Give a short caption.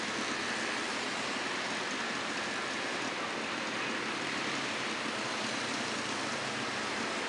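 Road traffic: a steady wash of cars and motorcycles.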